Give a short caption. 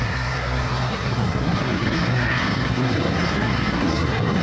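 Ultralight trike's engine and propeller droning in flight overhead.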